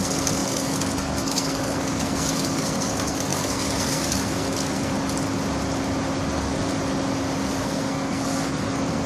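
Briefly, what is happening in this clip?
Processing-plant machinery running with a steady hum, under waste water pouring off a chute and splashing into a floor drain.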